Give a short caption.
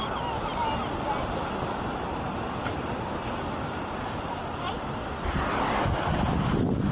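Birds calling in a rapid flurry of short honking cries over a steady wash of surf and wind.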